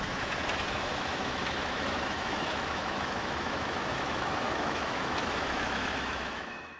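Steady city street traffic noise, the hum of car engines at a road crossing, fading out near the end.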